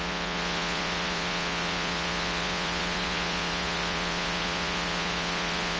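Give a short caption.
Steady hiss with a constant hum and no other sound: the recording's noise floor, with the sermon's voice missing from the track.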